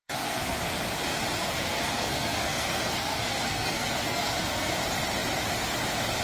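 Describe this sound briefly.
Steady rush of water pouring over a low-head dam's spillway.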